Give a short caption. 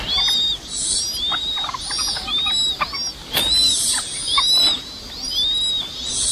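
Chinese hwamei nestlings begging for food.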